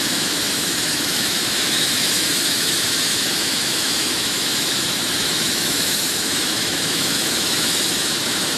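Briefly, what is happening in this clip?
Air-ambulance helicopter running on the ground with its rotor turning: a steady high turbine whine over a constant rushing noise.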